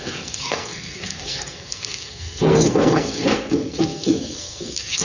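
Soft grass broom sweeping a tiled floor in short, repeated swishing strokes. A louder, deeper sound breaks in about two and a half seconds in.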